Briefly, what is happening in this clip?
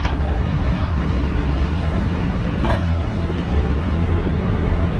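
Steady roadside traffic noise: vehicles running past on a busy road, with a few faint short clicks.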